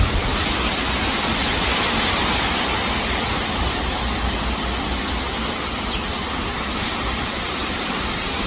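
Wind gusting across the microphone, making an uneven low rumble over a steady rushing noise.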